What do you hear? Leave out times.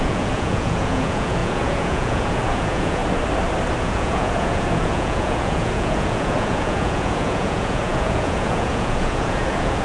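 Heavy monsoon rain falling, a steady and loud rush of noise.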